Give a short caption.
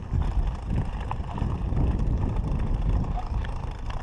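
Mountain bike (a 29er) rolling over a gravel dirt road: a steady rumble of tyres and rattle from the bike, with wind buffeting the microphone in uneven gusts and scattered clicks.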